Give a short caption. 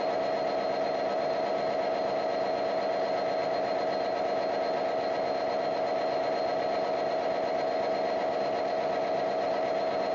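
EMD 710-series V12 two-stroke diesel engine of a Class 66 locomotive idling, heard from inside the engine room: a loud, steady drone that does not change.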